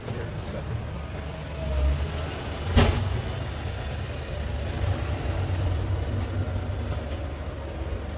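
Goods being handled in a pickup truck's bed: a low steady rumble with one sharp knock about two and a half seconds in.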